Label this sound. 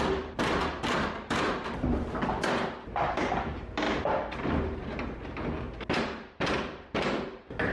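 truck grille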